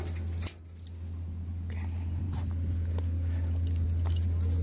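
A bunch of keys jangling and clinking after being turned in a cabinet door lock, with a steady low hum underneath that dips about half a second in and then grows steadily louder.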